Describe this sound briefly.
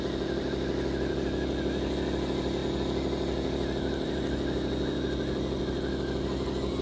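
Simulated diesel engine sound from 1/14-scale RC dump trucks, running steadily.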